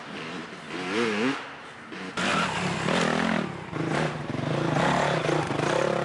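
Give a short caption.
Off-road dirt bike engines revving, their pitch rising and falling as bikes pass one after another.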